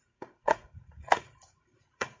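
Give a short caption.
Hard plastic clicks and knocks as the INGCO lithium-ion pressure washer's spray gun and foam cannon bottle are handled and fitted together.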